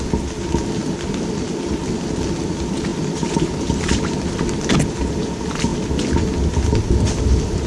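Steady rain falling through the trees of a wood, with scattered sharp taps of drops and one louder tap about four and a half seconds in, over a low rumble that comes in at the start.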